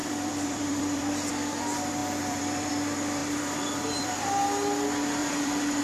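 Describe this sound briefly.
Steady electric hum from a standing electric multiple-unit train, its air-conditioning and onboard power equipment running, with one constant tone and a lower steady drone over an even rushing noise.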